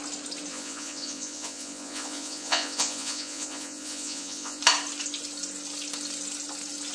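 Dried salted fish (tuyo) sizzling and crackling as it fries in hot oil in a pan, with a metal spatula clinking against the pan a few times, loudest about four and a half seconds in.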